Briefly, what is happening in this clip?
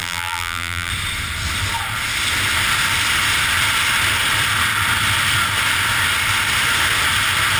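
Steady rushing noise of skis running fast down a groomed ski trail.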